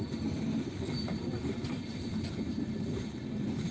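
LHB passenger coaches rolling past on the track: a steady rumble of wheels on rail, with a few faint clicks.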